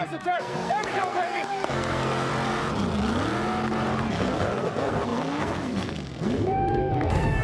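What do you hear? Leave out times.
Mega truck engines revving hard in a race, their pitch rising and falling again and again through the throttle, with voices mixed in.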